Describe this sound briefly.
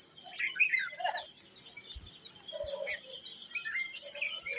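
Small wild birds chirping on and off in the background over a steady high-pitched hiss.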